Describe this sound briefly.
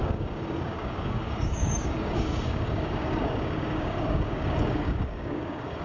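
School bus diesel engines running as buses pull out of the yard.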